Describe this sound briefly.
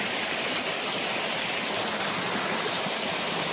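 Pond water rushing and churning through a breach in a peat beaver dam as the pond drains. A steady, unbroken rush of water.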